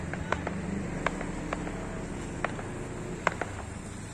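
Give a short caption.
Fireworks going off.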